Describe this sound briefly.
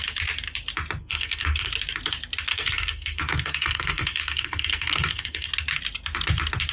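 Fast continuous typing on a tenkeyless mechanical keyboard fitted with stock Durock Sunflower POM linear switches.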